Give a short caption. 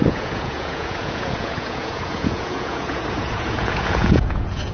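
Steady rush of a small garden stream and waterfall running over rocks, with a few low thumps.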